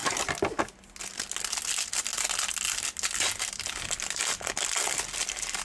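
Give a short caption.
A trading-card pack wrapper being torn open and crinkled by hand.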